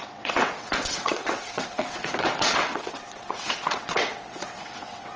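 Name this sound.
paper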